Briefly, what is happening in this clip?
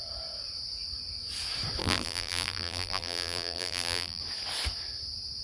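Insects keeping up a steady, high-pitched trill.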